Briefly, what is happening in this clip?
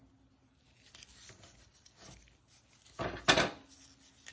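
Metal parts of a disassembled John Deere 6x4 Gator drive clutch being handled and shifted by hand: four bouts of scraping and clunking, a couple of them leaving a brief metallic ring.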